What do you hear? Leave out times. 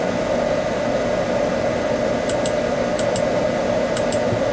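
Computer mouse button clicking, many of the clicks in quick press-and-release pairs, as the Blender Cut brush is dragged over the hair. Faint steady hum of room noise underneath.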